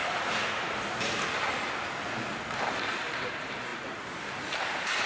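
Ice hockey play in an echoing indoor rink: a steady hiss of skates scraping the ice, broken by several sharp clacks of sticks on the puck, and voices in the background.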